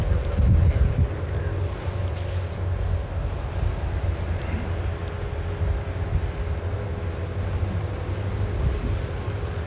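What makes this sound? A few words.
wind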